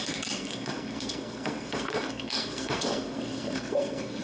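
Eating sounds at a seafood boil: crab legs being cracked and picked apart by hand and the meat chewed, a scattered run of sharp little cracks and clicks with wet squishing.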